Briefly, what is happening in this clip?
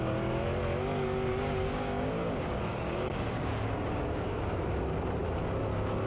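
Dirt late model race car engine running at racing speed, its revs rising and falling over and over as it goes through the straights and corners.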